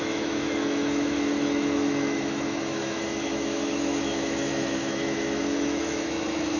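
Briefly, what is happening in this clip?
A 1993 Numatic Henry HVR200 cylinder vacuum cleaner running steadily with an electric power head, vacuuming dirt from carpet: an even motor hum with a steady tone.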